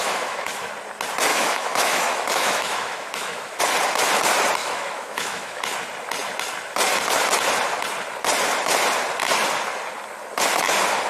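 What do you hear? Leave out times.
Winda 'Fun Fuel' 50-shot consumer fireworks cake firing: a rapid, unbroken string of shots and aerial bursts.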